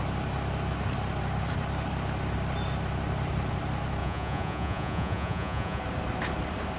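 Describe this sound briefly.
International DT466 inline-six turbo diesel of a bucket truck running steadily at idle.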